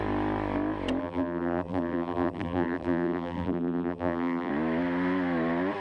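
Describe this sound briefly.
Enduro dirt bike engine ridden hard on a rough forest trail, its revs rising and falling constantly with throttle and gear changes.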